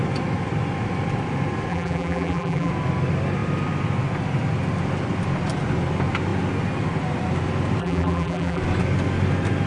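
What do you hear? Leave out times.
Tractor engine running steadily while towing a pin wheel rake through stubble, heard from inside the cab as an even, unchanging drone.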